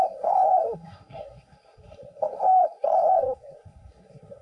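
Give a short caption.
Spotted dove cooing.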